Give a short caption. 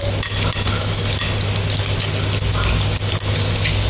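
Himalayan Persian cat eating dry kibble from a bowl: irregular crunching and chewing, with pieces of kibble clinking against the bowl, over a steady low hum.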